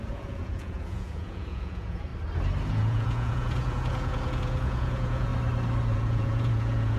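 Bristol RELL6L bus's Gardner six-cylinder diesel heard from inside the saloon: a lower rumble at first, then about two and a half seconds in it gets louder and settles into a strong, steady low drone as the bus pulls away under power.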